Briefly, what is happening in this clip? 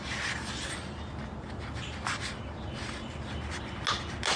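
Hole punch biting through folded paper: faint handling clicks.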